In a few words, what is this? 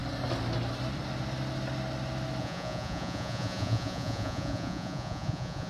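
excavator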